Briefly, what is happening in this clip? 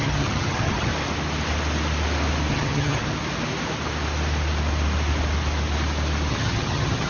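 A river cruise boat's engine running steadily with a low drone, under the rushing of the churned-up wake water behind the stern.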